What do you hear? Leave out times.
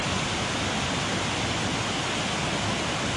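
Waterfall swollen by heavy rain, a steady roar of muddy water pouring over granite rocks.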